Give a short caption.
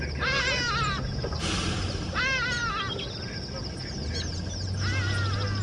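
Animal calls.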